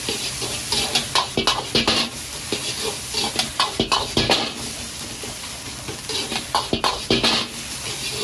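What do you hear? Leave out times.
A metal wok ladle scraping and knocking against an iron wok in quick runs of strokes as fried rice is stir-fried, over the steady sizzle of the rice frying.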